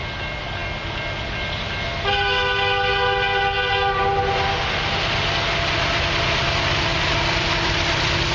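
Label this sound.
train horn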